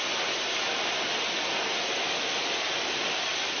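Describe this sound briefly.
High-pressure water jet from a pressure washer's T-bar spray wand blasting grime out of a metal channel drain.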